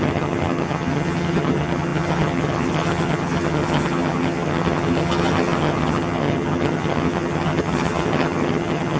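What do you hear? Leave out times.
Steady wind rushing on the microphone over lapping harbour water.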